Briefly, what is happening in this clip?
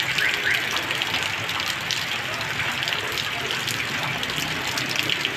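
Heavy rain pouring steadily onto a wet asphalt road, a dense constant hiss and patter.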